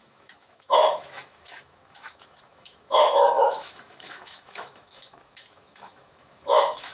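A dog barking three times: about a second in, a longer bark around three seconds in, and again near the end, with faint clicks between the barks.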